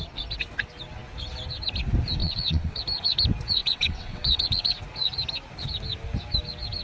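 A young chicken chick peeping shrilly and insistently, in quick runs of short, downward-dipping cheeps, over a low rumbling noise on the microphone.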